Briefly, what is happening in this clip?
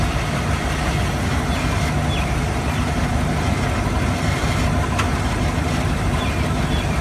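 An engine running steadily at idle, a low even hum that neither revs nor changes. A few faint high chirps sound over it.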